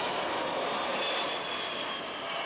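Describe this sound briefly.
Boeing 747-400 jet engines, Rolls-Royce RB211 turbofans, on landing approach.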